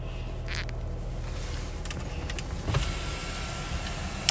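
Car's electric sunroof motor running as the roof panel slides open: a steady low hum, with a couple of light clicks in the second half.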